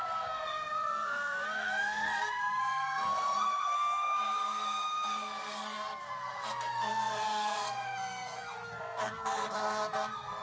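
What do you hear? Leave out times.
Several fire truck sirens wailing at once, their slow rising and falling tones overlapping, with fast yelping siren patterns breaking in a few times.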